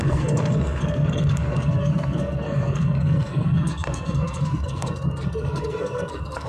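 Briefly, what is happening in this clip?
Engine and road noise of a moving vehicle heard from inside the cabin.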